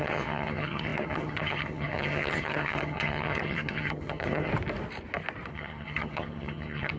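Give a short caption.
Steady wind and water noise at the shoreline, with many short sharp clicks and knocks scattered through it.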